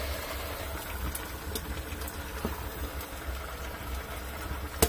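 A pot of beef stew bubbling over a wood fire, just topped up with water and simmering to tenderise the meat. A few faint pops from the burning wood, one sharper about five seconds in.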